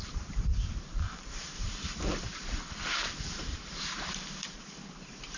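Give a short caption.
Wind on the microphone as a low, steady rumble.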